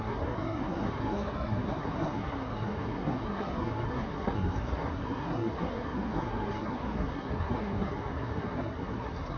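Freight train's open box wagons rolling past on the rails: a steady rumble of wheels on track, easing off slightly near the end as the last wagon goes by.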